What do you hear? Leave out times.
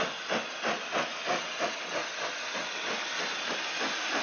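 Steam locomotive pulling away and passing.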